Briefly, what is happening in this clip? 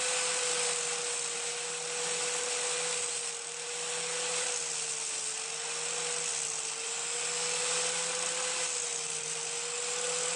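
Corded electric angle grinder running steadily, its disc held lightly against a hardened hot-glue patch in a plastic lawn tractor hood to grind the protruding blob level. A steady whine over the grinding noise, dipping slightly in pitch now and then as the disc loads against the plastic.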